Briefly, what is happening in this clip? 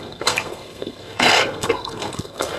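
Metal spoons clinking, tapping and scraping against steel plates and bowls as people eat, in scattered sharp clicks.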